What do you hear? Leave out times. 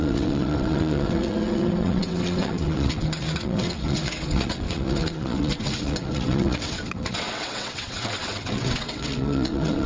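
Rally car engine heard from inside the cabin, driven hard on a gravel stage. It revs up repeatedly and drops back in pitch at each gearshift or lift, over constant road and gravel noise.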